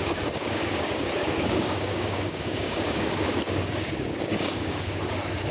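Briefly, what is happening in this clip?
Wind buffeting the microphone on a moving boat, over a steady low engine drone and water washing past the hull.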